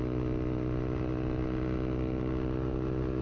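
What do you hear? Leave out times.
TVS Apache RTR 200 4V's single-cylinder engine through an aftermarket full-system free-flow exhaust, held at a steady high-rev note against the Urban-mode rev limiter. The note is loud and holds one pitch throughout.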